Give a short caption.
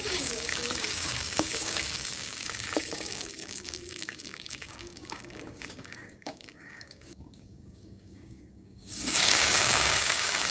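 Food sizzling as it fries in hot oil in a metal karahi, with a spatula scraping now and then. The sizzle fades almost to silence.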